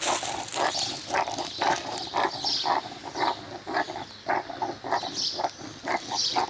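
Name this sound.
dog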